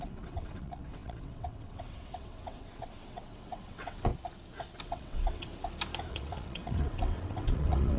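Car turn-signal indicator clicking evenly, about three clicks a second, over low road and engine rumble heard from inside the cabin. The rumble grows louder near the end, and a few sharper clicks stand out in the middle.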